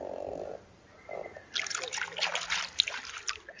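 A hand splashing and sloshing in open water, a quick run of splashes and drips starting about halfway through. A short hummed "mm-hmm" comes at the start.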